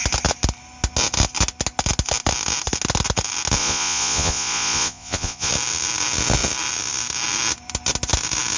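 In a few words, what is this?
MIG welder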